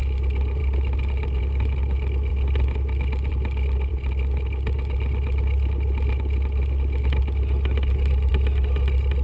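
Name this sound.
aircraft engine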